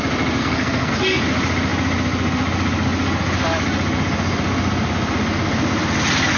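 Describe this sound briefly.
Engine hum and road noise heard from inside a vehicle driving through town traffic.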